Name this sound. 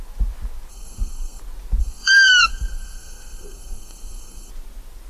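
deer call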